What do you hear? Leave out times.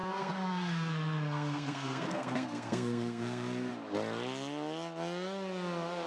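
Opel hatchback rally car's petrol engine at full throttle on a tarmac stage, its note climbing and falling as it changes gear.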